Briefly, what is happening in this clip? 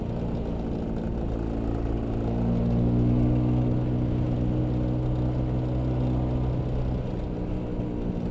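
Vespa P150S scooter's two-stroke single-cylinder engine running under way, heard through rushing wind and road noise, its note shifting as the speed changes.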